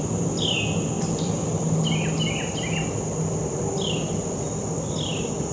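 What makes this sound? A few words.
songbird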